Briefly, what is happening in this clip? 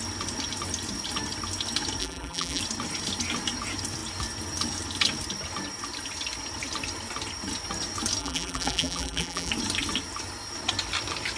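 Tap water running steadily into a stainless steel sink, with scattered small clicks and ticks as green bananas are peeled by hand and knife under the stream.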